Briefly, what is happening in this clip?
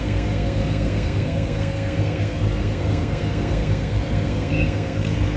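Outdoor background sound.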